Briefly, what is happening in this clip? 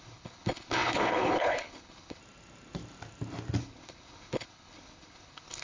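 Screw lid of a small plastic gel jar being twisted off.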